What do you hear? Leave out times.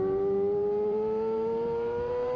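2008 Yamaha R6 inline-four engine with an Akrapovic exhaust, under way: the revs ease down.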